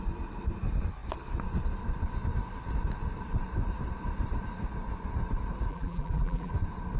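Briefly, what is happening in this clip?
ALn 668 diesel railcar under way.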